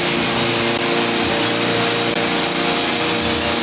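A steady mechanical hum of several held tones under an even hiss, with no distinct events.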